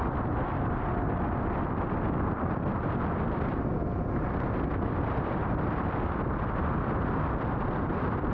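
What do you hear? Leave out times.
Motorcycle on the move: steady, loud wind rush over the microphone with the engine and road noise running underneath.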